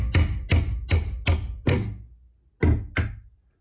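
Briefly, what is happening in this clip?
Hammer tapping a steel door-hinge pin back down through a hinge-pin doorstop and the hinge knuckles: a few light taps.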